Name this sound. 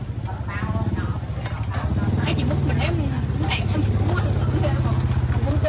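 motorbike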